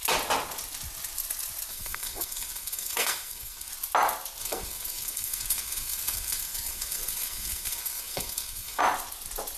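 Egg fried rice sizzling softly in a frying pan, with about four sharp clicks and knocks as spice shaker jars are picked up, shaken over the pan and set down.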